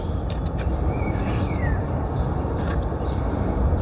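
Steady outdoor background rumble, with one short falling bird chirp about one and a half seconds in and a few faint light clicks.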